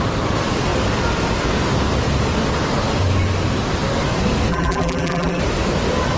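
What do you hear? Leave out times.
Steady rush of water from an indoor pool's wall cascade pouring into the pool.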